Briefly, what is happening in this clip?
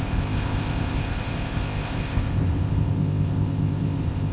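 Steady low hum of an idling vehicle engine.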